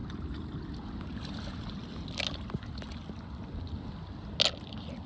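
A steady low rumble of wind and water on the beach, broken by a few short sharp clicks of seashells knocking together as they are picked up, about halfway through and twice near the end.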